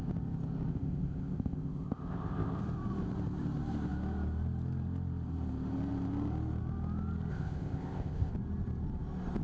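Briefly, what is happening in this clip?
Off-road vehicle's engine heard from inside the cab, pulling and speeding up along a rough track, its pitch rising and falling with the throttle.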